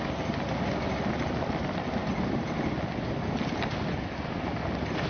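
Steady wind buffeting an exterior-mounted camera microphone over the rumble of a 1979 Chevy K10's tyres rolling on a gravel road.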